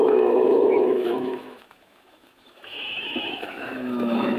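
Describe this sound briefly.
Dromedary camels groaning.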